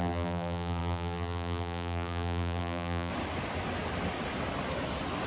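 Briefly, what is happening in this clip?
Water rushing steadily down a small stream waterfall.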